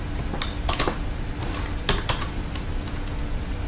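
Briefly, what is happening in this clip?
A few separate keystrokes on a computer keyboard, about half a dozen sharp clicks spaced irregularly over a faint steady hum.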